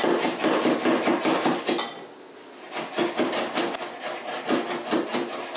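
Kitchen knife chopping fresh oregano on a wooden cutting board: quick chops about five a second, pausing briefly about two seconds in, then chopping again.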